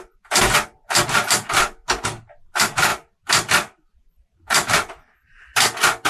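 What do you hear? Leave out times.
Clover 810S manual Hangul typewriter being typed on by hand. The typebars strike in quick runs of keystrokes, broken by short pauses.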